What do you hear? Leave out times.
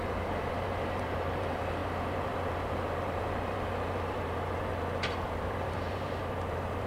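Diesel engine of a DB Class 628 diesel multiple unit running with a steady low drone as the train pulls slowly away, with a few scattered sharp clicks.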